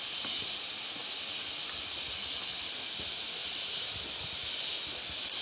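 Steady high hiss of tropical forest ambience, with two short sharp clicks: one near the middle and a louder one near the end.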